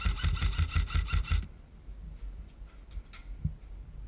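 Airsoft rifle firing a rapid burst of about a dozen shots lasting about a second and a half, followed a little later by a couple of faint single clicks.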